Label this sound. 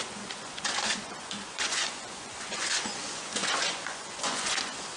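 footsteps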